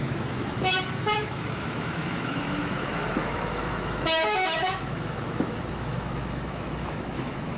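Tour bus's multi-tone 'telolet' horn: two short toots about half a second in, then a longer blast about three and a half seconds in that steps quickly through several notes. Steady traffic and engine noise runs underneath.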